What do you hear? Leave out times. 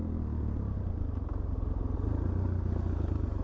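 Suzuki DR-Z400SM single-cylinder four-stroke engine running under way, revs rising and falling with throttle and gear changes.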